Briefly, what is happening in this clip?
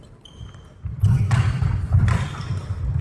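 Badminton rally.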